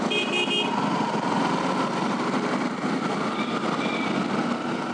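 Motorcycle engine running and wind noise while riding slowly in city traffic, from the rider's position, with a brief high beeping near the start.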